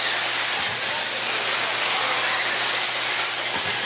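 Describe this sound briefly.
Several 1/8-scale electric off-road RC buggies running on a dirt track: a steady, high-pitched motor whine with tyre noise, and a few low thumps.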